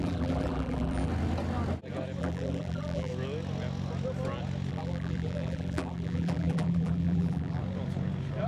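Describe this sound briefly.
Ultra4 off-road race car's engine running at idle.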